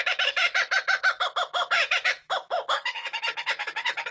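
Laughing kookaburra calling: a fast, unbroken run of short harsh notes, with a brief break about two seconds in before the laughing carries on.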